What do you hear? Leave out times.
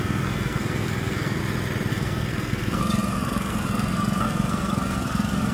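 Small engine-driven water pump running steadily, draining water from a flooded field.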